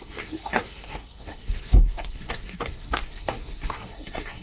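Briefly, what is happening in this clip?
Dog eating raw meat and poultry wings from a plate: irregular wet chewing, smacking and biting, with louder bouts of chewing now and then.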